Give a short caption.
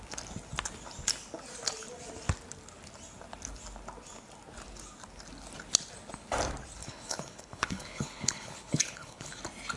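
Eating rice and chicken curry by hand: fingers kneading rice and gravy on a plate, with irregular small clicks and smacks, mixed with chewing.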